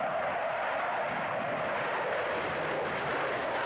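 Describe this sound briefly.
Loud, steady jet engine noise from a twin-engine delta-canard fighter jet climbing steeply overhead in a display flight.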